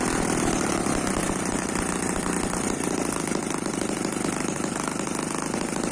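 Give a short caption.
A few faint clicks.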